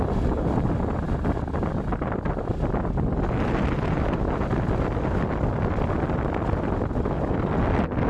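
Steady wind buffeting on the microphone over vehicle engine and road noise while driving, with a vehicle horn giving two short beeps near the end.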